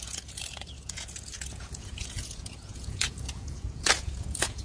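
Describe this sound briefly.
Dry wooden sticks snapping and cracking as they are broken by hand and underfoot: a series of sharp cracks.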